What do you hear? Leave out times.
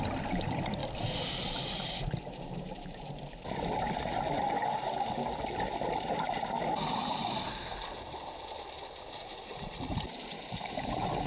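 A scuba diver breathing through a regulator, heard underwater through the camera housing: a steady muffled rush.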